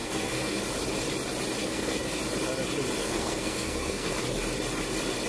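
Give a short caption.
DAB E.sybox booster pump running steadily under test, a constant mechanical hum and rush with a faint steady whine.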